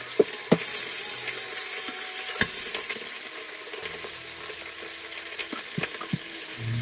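Raw meat being spooned from a steel plate into a hot steel pot on a gas stove, sizzling steadily, with several sharp clinks of the metal spoon against the plate and pot.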